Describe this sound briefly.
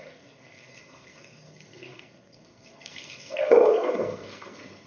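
Tap water running into a sink while dishes are washed by hand, with a few short knocks and clatters of dishes and an aluminium pot.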